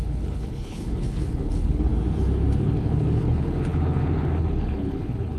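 Mercedes-Benz Actros truck's diesel engine running as the truck drives, a steady low drone that grows a little louder about a second in.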